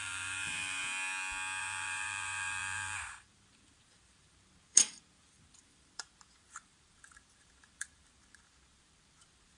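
Aprilla AHC-5035 cordless hair clipper switched on, running with a steady buzz for about three and a half seconds, then switched off. A sharp click follows, then several lighter plastic clicks as a guide comb is handled and snapped onto the blade.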